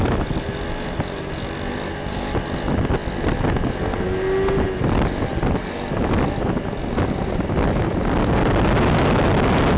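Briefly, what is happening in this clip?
Motor scooter engines running at road speed under heavy wind rush on the microphone. The engine note swells briefly a couple of times as the rider revs to lift the front wheel.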